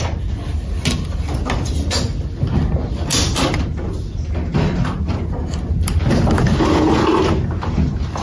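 Drafting tools being handled on a drafting table: scattered taps and clicks as a pencil and rulers are set down and picked up on the paper and the straightedge. A longer sliding scrape comes about six to seven seconds in.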